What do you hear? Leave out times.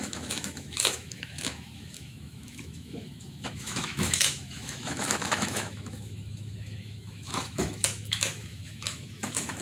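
Irregular clicks and taps from a German Shepherd moving about on a bare hardwood floor, its claws clicking on the boards, mixed with the crunch of it chewing small crunchy treats.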